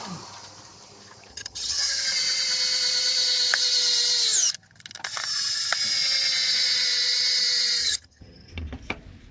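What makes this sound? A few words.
drill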